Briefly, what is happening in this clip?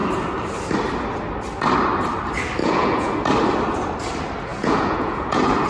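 Tennis balls being struck by rackets and bouncing on the court during a rally.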